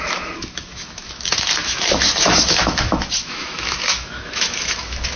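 Aluminium foil crinkling and crackling as a chef's knife saws through a foil-wrapped sandwich on a wooden cutting board, busiest from about one and a half to three seconds in.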